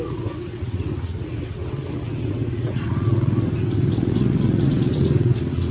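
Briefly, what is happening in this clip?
Steady high-pitched drone of an insect chorus.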